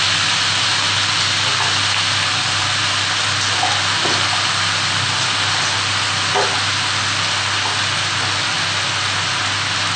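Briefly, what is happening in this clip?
Steady sizzling from a pot of frying seafood as handfuls of kangkong (water spinach) leaves are dropped in, with a low steady hum beneath.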